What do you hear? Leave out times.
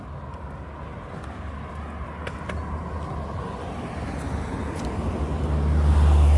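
Cars passing on the road alongside, each one's engine hum and tyre noise swelling and fading away.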